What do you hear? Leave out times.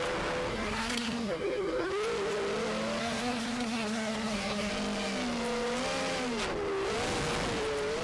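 Drone's electric motors and propellers whining, the pitch rising and falling with the throttle and dipping sharply a few times, with air rushing over the onboard camera's microphone.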